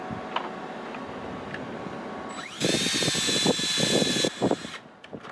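Cordless drill spinning up with a rising whine and boring a pop-rivet hole through the joint of a metal roller-furler foil, about two and a half seconds in. It runs for under two seconds with some uneven chatter from the bit, then winds down and stops.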